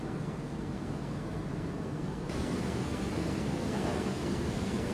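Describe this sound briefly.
Steady rushing hiss of air and paint spray in a car-body paint booth where robots are painting a MINI body shell.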